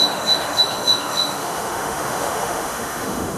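Outdoor breeze with a steady rustle, and a small bird giving a quick run of about seven high chirps, roughly four a second, that stops about halfway through.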